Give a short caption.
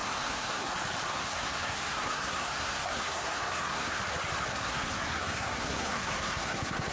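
Water rushing and trickling steadily as it swirls in a whirlpool.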